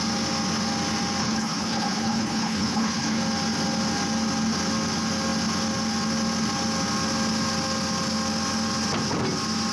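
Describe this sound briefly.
Vermeer D80x100 horizontal directional drill running steadily under load, its engine and hydraulics giving a constant drone with a steady multi-note whine.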